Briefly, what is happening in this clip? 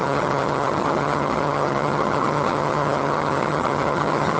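Steady rushing noise of a train standing at a station platform, with no single knocks or rhythm.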